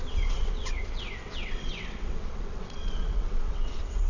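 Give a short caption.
Honeybee colony humming steadily around an opened hive.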